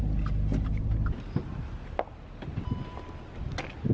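Low rumble inside a car cabin, loudest for the first second or so and then settling to a quieter hum, with a few light clicks and knocks.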